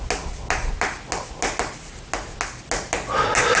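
Chalk tapping on a blackboard as characters are written: about a dozen sharp, irregularly spaced taps.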